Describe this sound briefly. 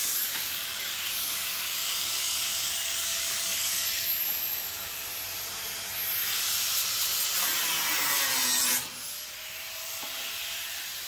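Handheld electric angle grinder working on the steel tube frame of a metal roof.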